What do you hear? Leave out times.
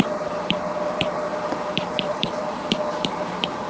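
Irregular sharp clicks of a stylus tapping on a tablet's glass screen during handwriting, with a faint steady hum underneath.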